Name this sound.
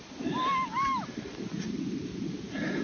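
call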